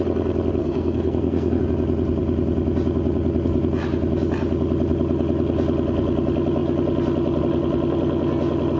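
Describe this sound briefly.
Ford Mustang GT's 5.0 V8 cold-started.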